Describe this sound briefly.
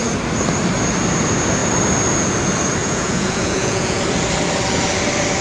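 DJI Mavic Pro quadcopter's propellers whirring steadily, with a high whine over a wash of wind and surf noise.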